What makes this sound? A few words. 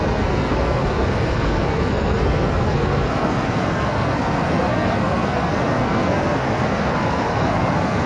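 waterfall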